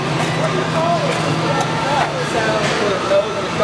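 Several people talking at once in the background, words indistinct, over a steady low hum that stops about three seconds in.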